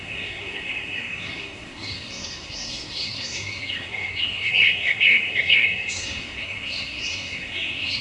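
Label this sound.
animal calls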